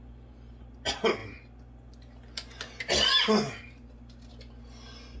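A man coughing to clear a bit of raw potato that went down into his airway: a short cough about half a second in, then a longer, harder bout around two and a half seconds in.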